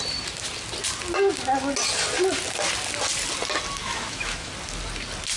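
Sliced onions sizzling in hot oil in a metal karahi, stirred with a steel spatula that scrapes and knocks against the pan several times, most often in the first half.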